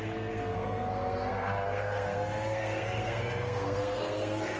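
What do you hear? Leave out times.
MotoGP race motorcycles' engines revving hard as the bikes pass through a corner, several at once, their high engine pitch climbing and falling again and again as they accelerate and slow, over a steady low hum.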